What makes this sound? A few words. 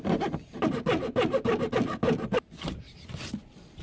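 file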